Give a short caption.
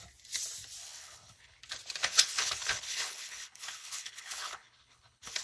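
Paper napkin fused to freezer paper rustling and rubbing faintly as it is folded by hand and its creases pressed flat.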